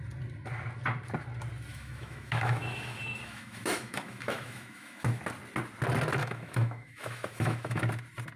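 Irregular clicks, taps and knocks of plastic parts and wiring being handled as a refrigerator's freezer compartment is put back together, over a low steady hum.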